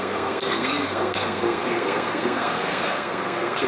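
Small sharp clicks and a brief scratchy scrape from hand work with a small blade on the plastic styrene flange of a mold plug: two clicks under a second apart, the second louder, then a short scrape.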